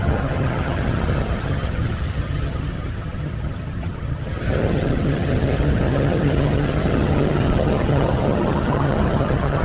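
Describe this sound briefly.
Sea waves breaking and washing up a dark sand-and-pebble beach.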